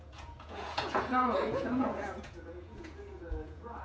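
A boy's voice talking briefly, strongest in the first half, with a few faint clicks of items being handled on a kitchen counter.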